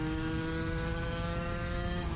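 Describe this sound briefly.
Cagiva Mito 125's two-stroke single-cylinder engine pulling hard under load, its pitch climbing steadily.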